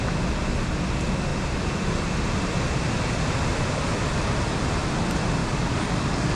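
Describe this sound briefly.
Fast-flowing stream rushing steadily, a loud even wash of water noise with no breaks.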